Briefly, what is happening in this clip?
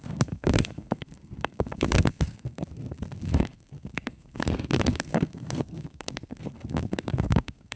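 Clear plastic bags fitted over the microphones being rustled and crinkled by hand: a dense, irregular crackling with a heavy low rumble where the plastic rubs against the microphones.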